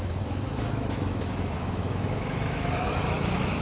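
A motor vehicle's engine running steadily, a low rumble with street traffic noise around it.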